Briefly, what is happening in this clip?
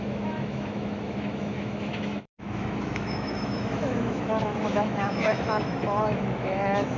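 Steady running noise of an MTR metro train heard from inside the carriage: a continuous rumble with a low hum.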